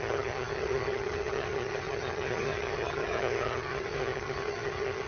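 Steady machine hum: one constant mid-pitched tone over a low rumble, unchanging throughout.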